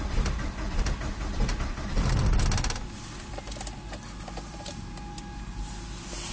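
The starter of a Seat Toledo 1.9 TDI diesel turns over briefly on a −16 °C cold start and the engine does not catch. It is a short, loud, even rattle about two seconds in, followed by a faint steady whine.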